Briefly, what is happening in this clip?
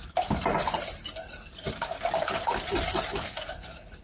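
Wire whisk beating eggs and milk in a glass mixing bowl: a rapid, continuous stream of light ticks and clinks as the wires strike the glass.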